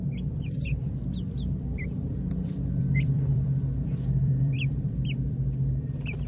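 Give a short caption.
Young chickens peeping and cheeping as they forage, many short high chirps scattered through the whole stretch, over a steady low hum.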